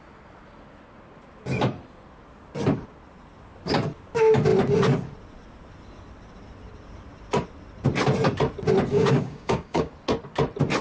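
Scattered sharp clicks and knocks, thickening into a quick run of them in the second half, typical of the door and fittings of a British Rail Class 314 electric multiple unit. Near the end a low rumble begins as the train starts to move.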